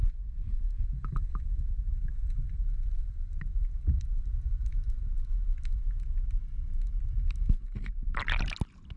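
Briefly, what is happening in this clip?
Muffled low rumble of water heard through an action camera held underwater.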